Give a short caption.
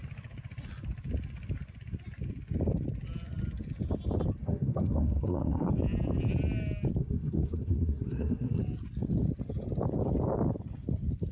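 A flock of Mongolian cashmere goats and sheep bleating.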